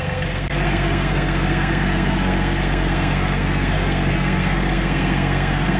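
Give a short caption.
John Deere compact tractor's diesel engine running steadily, heard from the operator's seat.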